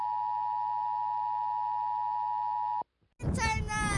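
Steady, loud, high-pitched test tone of the kind played with television colour bars, cutting off suddenly about three seconds in. After a brief silence, a child's loud voice begins near the end.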